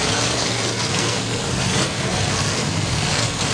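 Demolition derby cars' engines running together in a loud, steady mass of engine noise as the cars shove and grind against each other.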